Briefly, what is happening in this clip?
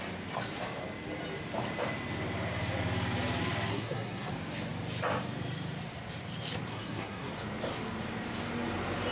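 Large knife chopping king fish into steaks on a wooden cutting block: scattered sharp knocks.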